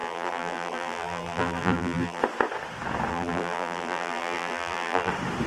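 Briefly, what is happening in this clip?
Fireworks bursting: scattered single pops and bangs, some in quick clusters of two or three, over a steady background rush.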